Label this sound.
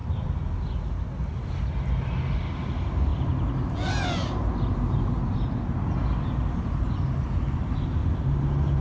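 bird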